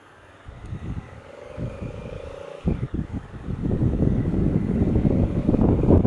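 Honda Africa Twin CRF1000L's parallel-twin engine pulling away and gaining speed. Wind buffeting on the microphone grows loud from about two and a half seconds in and covers most of the engine.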